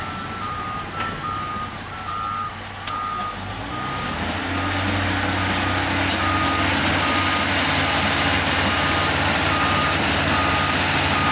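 A construction vehicle's reversing alarm beeping at a steady pace, over a heavy diesel engine running. About four seconds in, the engine gets louder and holds a steady, even note.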